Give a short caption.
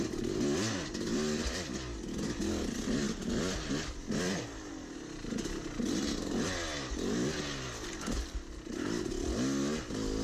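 Yamaha YZ250 two-stroke dirt bike engine under hard riding.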